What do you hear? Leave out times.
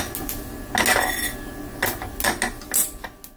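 Mixed whole nuts and sesame seeds being stirred with a wooden spatula in a dry frying pan.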